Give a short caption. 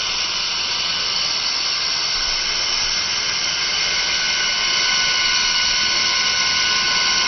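Electric Align T-Rex 450 Sport RC helicopter running with its rotor spinning as it lifts off and hovers: a steady high whine of several tones over a hiss.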